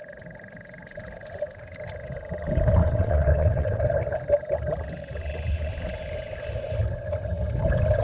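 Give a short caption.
Scuba diver breathing underwater through a regulator.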